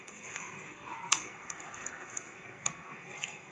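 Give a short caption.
A few faint, sharp clicks and light taps of a utensil against a steel bowl as ground masala paste is put onto raw fish pieces.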